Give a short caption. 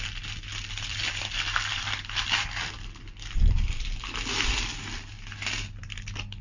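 Small plastic bags of Lego pieces crinkling as they are handled and opened.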